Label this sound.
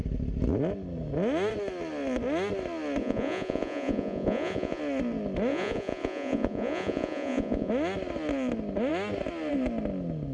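motorcycle engine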